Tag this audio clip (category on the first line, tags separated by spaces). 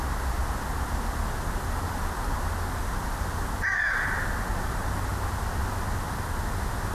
Soundscapes > Nature
meadow nature phenological-recording alice-holt-forest natural-soundscape field-recording raspberry-pi soundscape